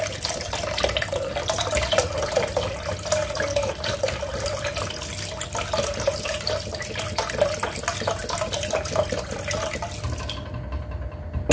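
Chicken broth being poured from a carton into a pot of curry and coconut milk: a steady pouring splash that stops about ten and a half seconds in. About a second later there is a single sharp knock, the loudest sound.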